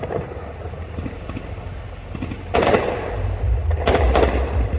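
Aerial fireworks going off: three sharp bangs of shells bursting overhead, the first about three seconds in and two more close together about a second later, over a low rumble.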